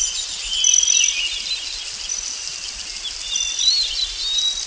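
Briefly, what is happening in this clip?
Several songbirds singing and calling over a steady high hiss.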